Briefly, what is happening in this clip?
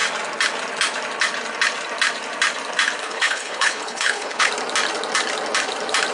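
Model Stirling engine belt-driving a Wilesco toy drop hammer.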